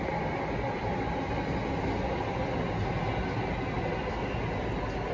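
Alstom Metropolis C830 metro train running at steady speed, heard from inside the passenger car: a steady rumble and rush of wheels and running gear, with a faint steady hum above it.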